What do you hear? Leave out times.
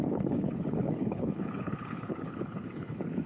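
Wind buffeting the microphone in uneven gusts.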